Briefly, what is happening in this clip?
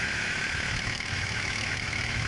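Racing kart engine running hard at race pace, heard from the onboard camera with wind rush, its sound swelling and easing as the kart goes through the corners.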